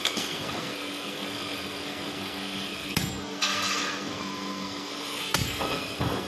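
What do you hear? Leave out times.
A few scattered hammer blows on red-hot steel on a blacksmith's anvil.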